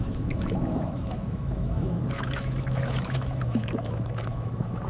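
Water splashing and trickling around an inflatable raft drifting on a river, over a continuous low rumble, with a steady low drone for a couple of seconds midway.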